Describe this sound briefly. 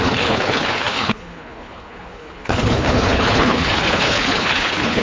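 Two aerial firework shells bursting.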